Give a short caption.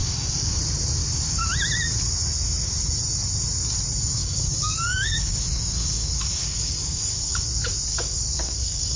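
Steady high-pitched drone of forest insects, with four short rising squeaky calls spread through it.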